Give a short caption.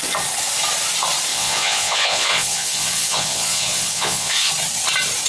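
Fried rice and egg sizzling in a wok, with a metal spatula and ladle scraping and knocking against the wok as the rice is stirred and tossed. The steady frying hiss runs under the stirring, and the scrapes come often and unevenly.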